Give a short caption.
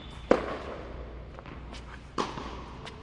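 Tennis ball being struck by racket strings and bouncing on an indoor hard court.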